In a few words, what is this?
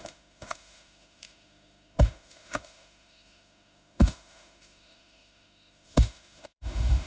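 chopping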